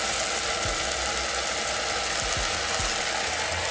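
Cooked black beans and their liquid poured into a hot pan of frying vegetables, sizzling steadily.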